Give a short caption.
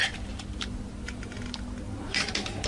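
Irregular sharp clicks and taps of hard plastic as an LED spotlight bulb and its loose plastic diffuser lens are handled and pried apart, over a faint steady hum.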